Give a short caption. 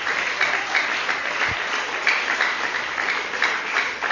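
A church congregation applauding: many hands clapping together at an even, steady level.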